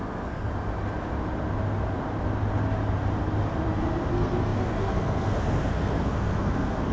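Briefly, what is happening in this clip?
Sydney Tangara double-deck electric train pulling out of the station and gathering speed past the platform: a steady rumble of wheels and carriages that grows louder, with a faint rising whine as it accelerates.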